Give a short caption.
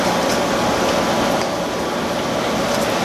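Window air-conditioning unit running with a steady, even rush of fan noise.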